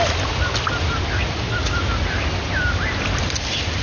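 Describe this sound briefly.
A small stream of water trickling and splashing down a rocky channel from a forest waterfall, a steady rush of water.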